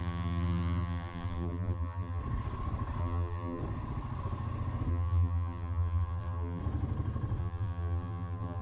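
Motorcycle engine running at low speed as the bike rolls slowly, with a steady, rapid, even pulse.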